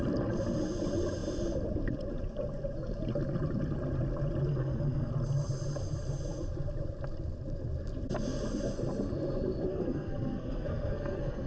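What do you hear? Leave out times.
Underwater camera sound of a scuba diver's regulator breathing.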